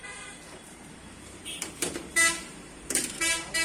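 Vehicle horns tooting several times in short, steady-pitched honks, the loudest about halfway through and again near the end, over a steady low traffic hum.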